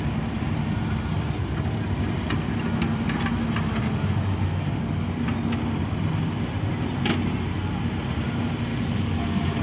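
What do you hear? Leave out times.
Diesel engine of a wheeled excavator running steadily under load while it digs and loads sand, with a few sharp clanks here and there.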